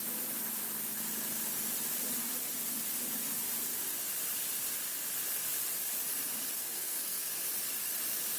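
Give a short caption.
CNC engraving machine's spindle running steadily with a high hiss as a fine engraving bit cuts slowly into clear plastic.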